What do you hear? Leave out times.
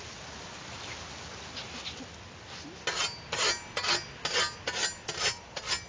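A scythe blade.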